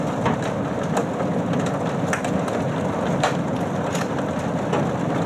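Heavy thunderstorm rain pelting down hard: a loud, steady rush of rain with scattered sharp ticks of drops striking a hard surface.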